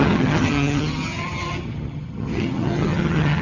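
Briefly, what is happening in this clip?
Dirt bike engines revving on a motocross track, their pitch climbing and dropping again and again.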